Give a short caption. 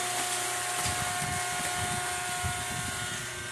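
Hydraulic drive of a PTR 2300 downstroke baler running as a PET #1 bottle bale is ejected.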